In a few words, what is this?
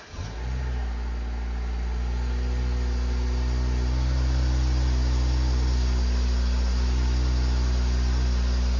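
car engine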